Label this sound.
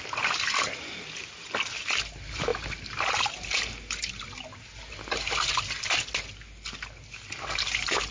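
water splashing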